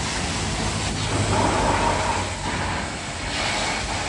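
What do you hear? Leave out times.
High-pressure water jet from a pressure-washer lance hissing steadily as it blasts mud off a car's wheel arch and sill.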